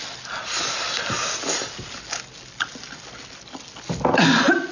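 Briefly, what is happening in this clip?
Close-up eating sounds: chewing and tearing spiced grilled meat on the bone, with wet mouth noises and the crinkle of plastic gloves and lettuce leaves as the meat is wrapped. A steady run of small crackles, broken by a few louder knocks.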